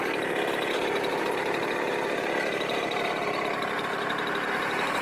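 Simson Star moped's 50 cc single-cylinder two-stroke engine idling steadily with the bike at a standstill.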